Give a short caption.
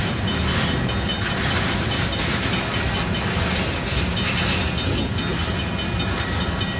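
Freight train cars, a string of hopper cars, rolling past steadily: steel wheels rumbling and clattering over the rail joints.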